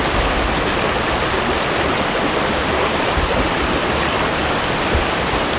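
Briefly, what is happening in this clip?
Small rocky mountain stream running over stones and riffles: a steady, even rush of water.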